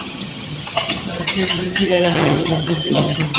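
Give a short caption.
Carrot halwa being stirred and scraped with a wooden spatula in a pan over a gas flame, with a low frying sizzle and the spatula clicking and knocking against the pan.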